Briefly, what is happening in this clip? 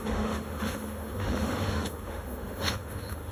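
Honeybee colony buzzing over the open frames of a hive: a steady, faint hum.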